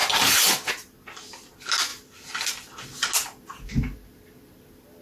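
A printed paper picture being bitten and torn with the teeth: a harsh tearing burst lasting under a second, then a few separate sharp crackles as the wad of paper is chewed, and a low thump about four seconds in.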